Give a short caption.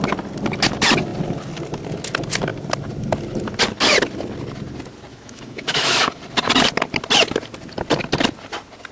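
Wooden framing lumber knocking and scraping as a frame is worked into place against a greenhouse's wooden structure: scattered sharp knocks, often two or three in quick succession, with soft rubbing and rustling between.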